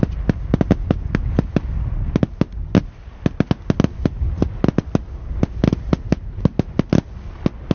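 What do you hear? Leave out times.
Fireworks going off in rapid succession.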